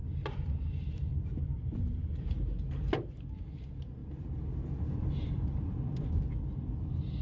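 Low, steady rumble of a car driving, heard from inside the cabin, with two brief knocks about one second and nearly three and a half seconds in.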